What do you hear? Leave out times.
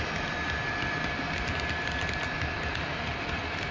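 HO-scale model grain hopper cars rolling past on layout track: a steady rumble of small wheels on the rails with many little clicks over the rail joints. A faint high whine comes and goes.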